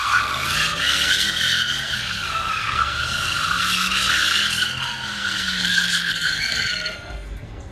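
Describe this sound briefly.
Car doing a burnout: the tyres squeal continuously, the pitch wavering.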